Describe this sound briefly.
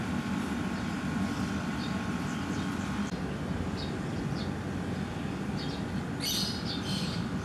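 Small birds chirping in quick clusters of short, high chirps over a steady outdoor background.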